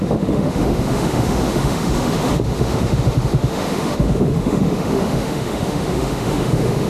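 Waterfall pouring into its plunge pool: a loud, steady, low rushing, with wind buffeting the microphone.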